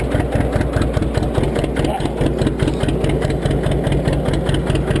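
John Deere 720's two-cylinder engine idling with a steady, even beat.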